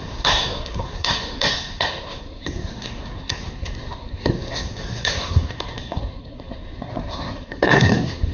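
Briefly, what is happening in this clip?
French bulldog puppy playing with a plastic water bottle on a hardwood floor. Sharp knocks and taps of the bottle against the floor come first.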